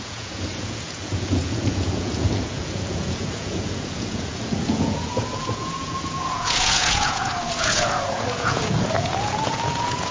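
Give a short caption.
Heavy rain falling with rolling thunder, fading in after a moment of silence.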